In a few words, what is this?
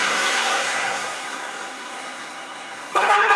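car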